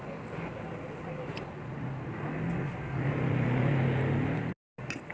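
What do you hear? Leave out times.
A spoon stirring raw chicken pieces in a wet marinade in a stainless steel bowl, over a steady low hum. After a brief break come scattered clicks and taps.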